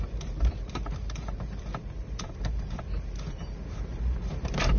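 Scattered light clicks and taps of hand tools and plastic parts being handled at a car's bare steering column, with a low rumble underneath and a louder knock near the end.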